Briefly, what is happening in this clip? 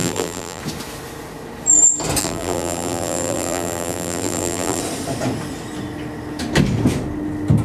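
KONE traction elevator car in motion, heard from inside the car.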